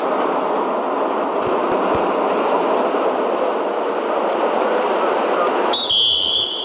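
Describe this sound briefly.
Steady arena crowd noise.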